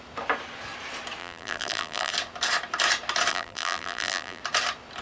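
Small metal wire fitting of a hanging kit being screwed by hand onto a threaded holder in a wooden board, with the thin steel wire dragging on the wood. It is quiet at first, then about a second in comes a run of short, scratchy clicks and rubs that lasts until near the end.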